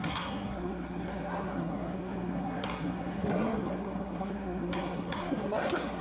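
Knocks and clatter of a heavy wooden table being handled: one knock about halfway through, then three sharper knocks close together near the end, over a steady low hum.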